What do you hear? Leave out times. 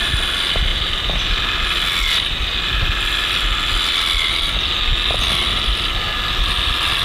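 Handheld electric cattle clippers running steadily with a high motor whine whose pitch wavers slightly as they cut the hair of a cow's tail.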